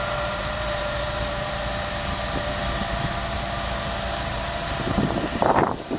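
Diesel construction machinery, a wheeled excavator among it, running steadily: a low hum with a held tone. About five and a half seconds in, a louder ragged clatter and scrape comes in, typical of the excavator's bucket working in sand.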